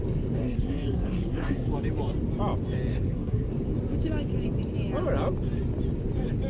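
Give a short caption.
Steady low rumble of an airliner cabin, engine and airflow noise, with people's voices chatting over it.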